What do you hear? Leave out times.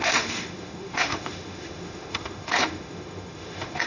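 Teeth of a plastic shark-dentist toy being pressed down one at a time, each giving a sharp click.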